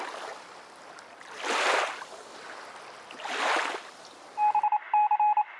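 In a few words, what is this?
beeping tone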